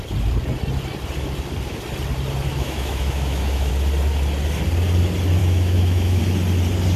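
Motorboat engine running under load while towing, with wind and water rush over it; about halfway through, the engine note steps up and grows louder as the boat speeds up.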